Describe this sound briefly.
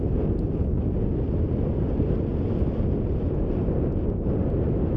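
Steady, loud wind buffeting the camera microphone as it moves down a snowy slope on a snowboard run, a dense low rumble.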